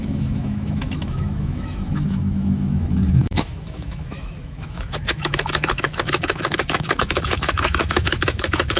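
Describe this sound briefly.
Scattered clicks and knocks over a low rumble.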